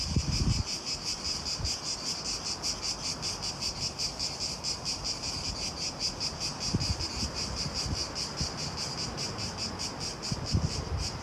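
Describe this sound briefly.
Cicadas singing in chorus: a steady, high-pitched buzz that pulses rapidly and without a break.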